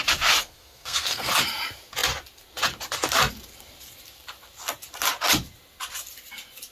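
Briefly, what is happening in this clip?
Blue painter's tape being peeled off and torn in a string of short, irregular rips, with light rustling between them.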